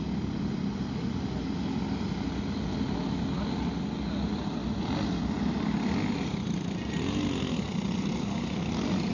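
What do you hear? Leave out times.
Small racing-kart engines running together in a race on a dirt speedway, a loud steady drone with no breaks.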